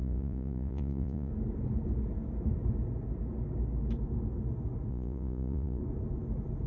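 Steady low rumble of a car driving at moderate speed, road and tyre noise heard inside the cabin, with a couple of faint ticks.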